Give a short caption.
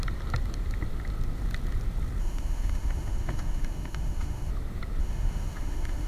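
Motorcycle riding in the rain, heard from a camera on its handlebars: steady wind noise on the microphone over a faint engine hum, with scattered small clicks of raindrops hitting the camera.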